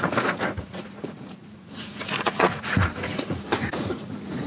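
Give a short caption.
Sheets of paper rustling and crackling as they are handled, in irregular bursts over a faint low hum.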